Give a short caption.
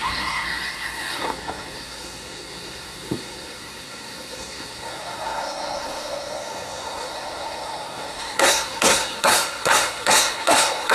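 Claw hammer driving nails into a wooden board on a post.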